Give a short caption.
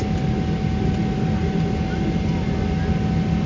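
Boeing 777-300ER's GE90 jet engines running steadily: a continuous low rumble with a steady whine on top.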